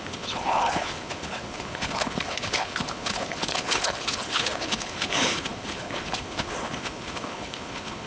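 Hoofbeats of a half-Dartmoor, half-Quarter Horse pony cantering on turf, an uneven run of dull thuds that grows louder in the middle as the pony passes close, then fades as it moves away.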